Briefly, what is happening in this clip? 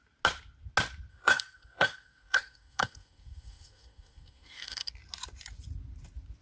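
Hatchet chopping into hard wood.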